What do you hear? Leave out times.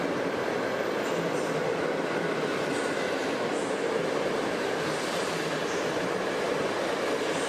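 Passenger train hauled by an EU44 Husarz electric locomotive (Siemens EuroSprinter) rolling past along the platform.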